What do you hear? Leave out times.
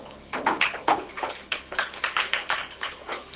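A pool shot.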